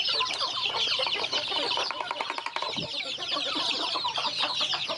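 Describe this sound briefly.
A crowd of young chicks peeping continuously, many short high-pitched calls overlapping without a break while they feed.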